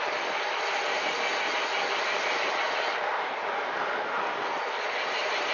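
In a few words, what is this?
bicycle riding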